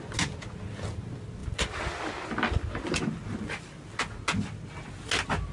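Scattered sharp clicks and knocks, about seven over six seconds, irregularly spaced; the loudest comes about four and a half seconds in, followed at once by a second one.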